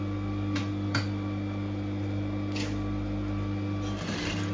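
Electric sewing machine running steadily while stitching around the edge of a fabric door mat, a constant motor hum with a few light clicks.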